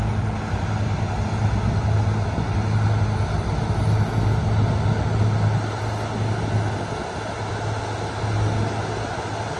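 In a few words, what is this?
grader engine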